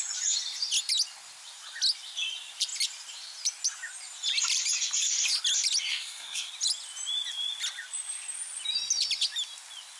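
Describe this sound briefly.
A flock of budgerigars chirping and warbling, many short fast chirps overlapping.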